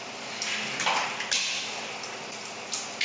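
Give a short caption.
Small clicks, knocks and splashes at a bathroom washbasin as toiletries and a plastic water bottle are handled and water is used, over a steady background hum.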